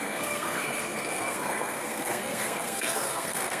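Supermarket background: faint voices of other shoppers over a steady hum. A single click sounds about three seconds in.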